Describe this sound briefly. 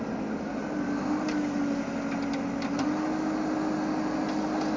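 Diesel engine of a JCB 3CX backhoe loader working the backhoe arm.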